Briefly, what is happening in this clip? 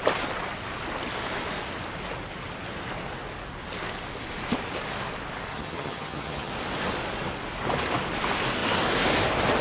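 Small waves washing in and breaking over a rocky shore, with wind buffeting the microphone.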